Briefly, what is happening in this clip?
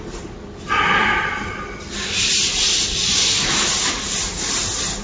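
Wet scrubbing pad rubbed back and forth over a sanded wooden countertop, a steady hiss that swells and fades with each stroke. This is the water wash of the bare wood before staining.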